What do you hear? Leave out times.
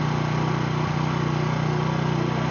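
Small vehicle engine running at a steady cruising speed, a constant low hum that does not change in pitch.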